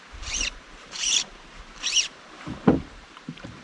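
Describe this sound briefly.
Drift boat oars working the water.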